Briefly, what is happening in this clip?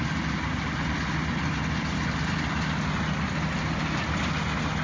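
Tracked rice combine harvester with a Hino turbo-diesel engine running steadily under load as it cuts and threshes, with a faint high whine over the engine.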